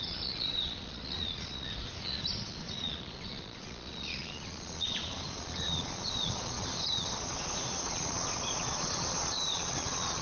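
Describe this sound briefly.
Birds chirping and calling with short, scattered notes, faint.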